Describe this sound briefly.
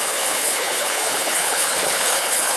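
Two-car East Midlands Railway Regional diesel multiple unit passing.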